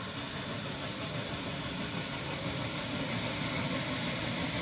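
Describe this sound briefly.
Narrow-gauge steam locomotive hissing steam, a steady hiss that grows louder.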